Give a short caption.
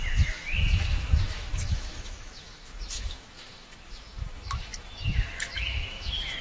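Birds chirping in the mangroves.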